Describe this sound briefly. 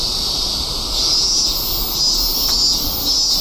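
Cicadas chirring steadily in a high, shrill drone that swells and fades in pulses, over a low rumble of wind on the microphone.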